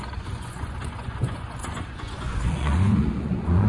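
Motor vehicle engines running nearby, with a steady low rumble that swells louder about three seconds in and again near the end.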